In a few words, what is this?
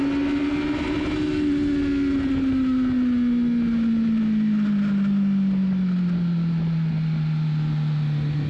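motorcycle engine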